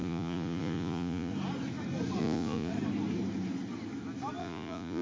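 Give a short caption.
Off-road SUV's engine running hard under load, its revs shifting up and down, as the vehicle crawls forward through deep swamp water.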